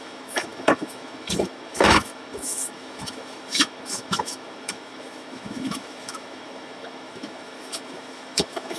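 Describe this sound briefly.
Handling noises on a tabletop as paper sheets and packaged items are set down and arranged: scattered light taps, clicks and rustles.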